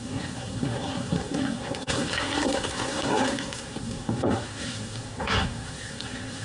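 Wooden spoon stirring flour and liquid into a dough in a ceramic bowl: irregular scraping and rubbing, with two loud knocks of the spoon against the bowl about a second apart past the middle.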